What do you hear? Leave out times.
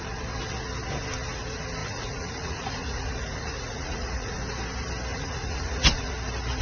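Handling of an amplifier circuit board against a steady low hiss and hum.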